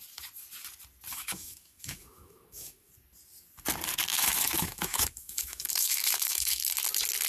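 Soft clicks of trading cards being flicked through. From about four seconds in comes loud crinkling and tearing as a foil trading card pack is ripped open.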